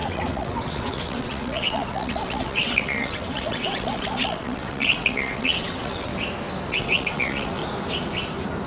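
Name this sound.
coucal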